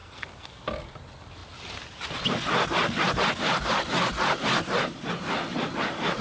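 A cloth scrubbed back and forth over the embossed, pebble-textured wall of an RV slide-out, wiping it down with denatured alcohol. Quick, even rubbing strokes, about three a second, start about two and a half seconds in.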